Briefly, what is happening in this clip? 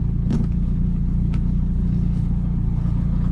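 A car driving along, with a steady low engine and road drone.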